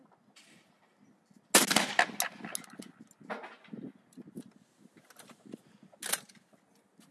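A shotgun fires one loud shot about two seconds in, the report ringing on for about a second. Small clicks and clatter follow as shells are taken from a box and loaded into the gun, with another, quieter sharp crack near the end.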